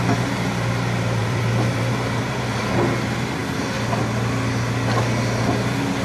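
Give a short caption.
Volvo EC210 crawler excavator's diesel engine running steadily with a constant hum while the machine digs.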